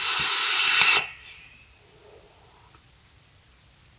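An inhaled drag on a box-mod vape: about a second of airy hiss as air is drawn through the atomizer, cutting off sharply, then near silence while the vapour is held.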